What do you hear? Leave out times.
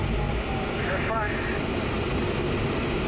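Glider variometer beeping, sounding vertical speed with a tone that rises and falls in pitch.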